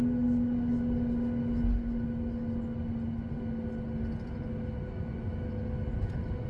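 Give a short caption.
Boeing 737 MAX 8 taxiing, heard inside the cabin: a steady low drone of its CFM LEAP-1B engines at taxi power.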